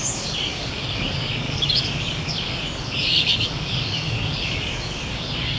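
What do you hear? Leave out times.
Dawn chorus of many songbirds: dense overlapping chirps and quick trills.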